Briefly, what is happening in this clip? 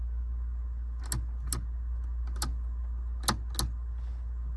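Push buttons on a train sleeping-car roomette's wall control panel clicking.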